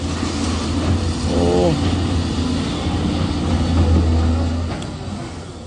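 SANY SY205C hydraulic excavator's diesel engine running steadily under load as it digs into rock, fading out near the end.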